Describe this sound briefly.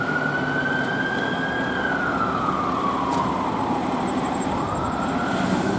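Fire engine running with road noise.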